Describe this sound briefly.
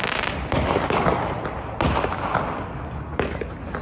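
Small consumer aerial cake (Shogun "Rock", 9 shots, 200-gram class) firing: repeated sharp launch thumps and bursts overhead.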